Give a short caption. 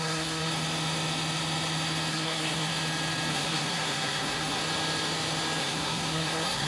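Fadal CNC vertical machining center running a machining cycle: the spindle runs at a steady speed, giving a steady whine of several held tones over the hiss of flood coolant spraying inside the enclosure.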